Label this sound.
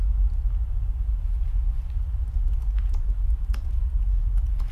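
computer keyboard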